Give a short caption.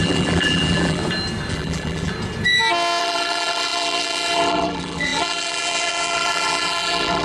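Crandic EMD MP15AC switcher locomotive and its slug rolling by slowly, diesel engine running steadily.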